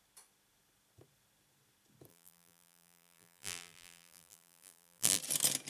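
Small clicks of tweezers and fingers working on an opened smartphone's circuit board and connectors, then about a second and a half from the end a louder burst of rustling, scraping handling noise lasting about a second.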